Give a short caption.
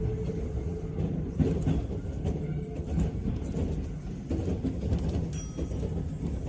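Keisei Kanamachi Line electric commuter train running on the rails, heard from the cab at the front: a steady low rumble with rail clacks.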